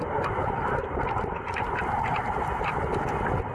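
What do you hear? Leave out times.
Muffled underwater noise picked up through a camera's waterproof housing: a steady rush of moving water with many small clicks and knocks. It cuts out briefly a few times.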